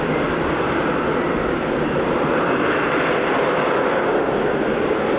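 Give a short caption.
F-35B Lightning II jet running in STOVL mode, its F135 engine and lift fan both working as it flies slowly with the lift-fan doors open.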